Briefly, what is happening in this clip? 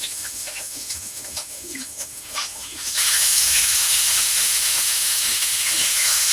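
Mutton boti kebabs on skewers sizzling in oil on a hot tawa over a medium flame, a steady hiss.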